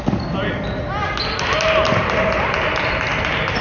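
Table tennis play: the celluloid-type ball clicks repeatedly off paddles and tables in quick, irregular succession. Short squeaks come from shoes on the hardwood gym floor, over a background of people talking in the hall.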